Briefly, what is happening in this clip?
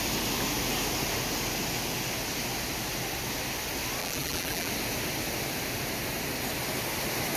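Small surf washing onto a sandy beach: a steady rushing hiss with no distinct breaks.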